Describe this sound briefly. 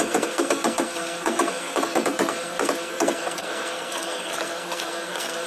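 Steady whine of workshop machinery with bursts of rapid sharp clicks and knocks; the whine's pitch shifts abruptly several times.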